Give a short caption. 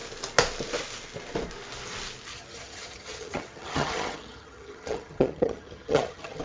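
Plastic shrink wrap being torn and peeled off a sealed cardboard box, crinkling in irregular bursts.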